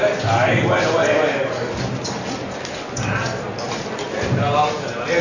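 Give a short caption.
Men's voices: brief spoken orders to the paso's bearers and other men talking, with many short scuffs and clicks throughout.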